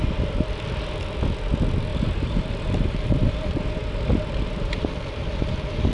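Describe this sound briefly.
Rumbling, gusty wind noise and road noise while riding a bicycle at speed.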